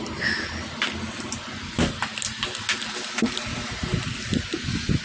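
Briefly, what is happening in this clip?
A litre glass beer bottle being taken from a fridge shelf and carried to a table: a series of sharp knocks and clicks.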